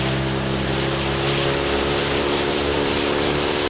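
Dinghy outboard motor running steadily under way, with water rushing past the hull and wind on the microphone. The sound cuts off abruptly just before the end.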